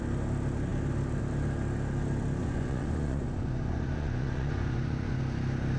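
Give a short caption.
Off-road vehicle's engine heard from on board while driving, running steadily.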